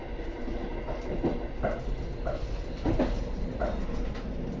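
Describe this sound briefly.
A diesel railcar running along the line, heard from inside its rear cab.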